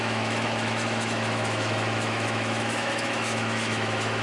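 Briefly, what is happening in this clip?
John Deere 8100 tractor's six-cylinder diesel engine running steadily under load while pulling a disk ripper, heard from inside the cab.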